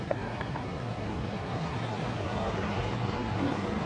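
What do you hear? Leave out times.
Ocean surf breaking and washing in a steady rumble, with wind noise on the microphone.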